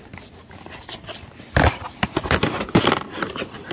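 Handling of plastic packaging: a sharp tap about halfway in, then a run of crinkles and clicks as the wrapper and box are handled.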